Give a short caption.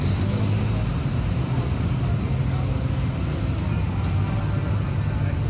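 Steady heavy road traffic: a continuous low rumble of engines and tyres, with passers-by talking at times.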